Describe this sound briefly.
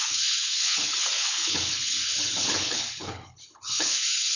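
Metal trowel scraping and smoothing wet plaster of Paris on a ceiling.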